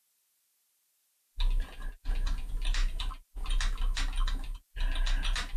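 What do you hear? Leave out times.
Computer keyboard keys clicking in quick runs as an undo shortcut is pressed again and again to remove brush strokes.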